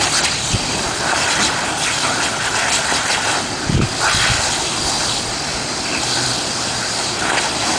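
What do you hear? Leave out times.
Lawn sprinkler spray hissing steadily, broken again and again by splashy bursts as two dogs bite and snap at the jet of water.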